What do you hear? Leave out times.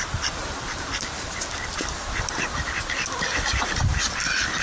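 A flock of ducks quacking and chattering over a steady hiss.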